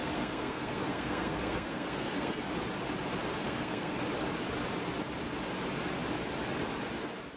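Waterfall heard at close range, a steady dense rush of water pouring down into a rocky plunge pool. It cuts off suddenly near the end.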